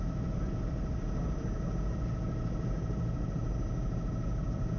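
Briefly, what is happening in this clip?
Helicopter in steady flight: a loud, unchanging low drone of rotor and engine with a steady high whine over it.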